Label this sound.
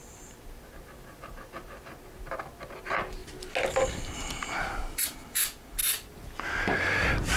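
spray can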